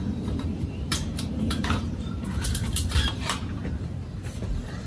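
Metal legs and brace of a Weber kettle grill clicking and rattling as a leg is worked into the bowl's leg socket, with one sharper knock about three seconds in.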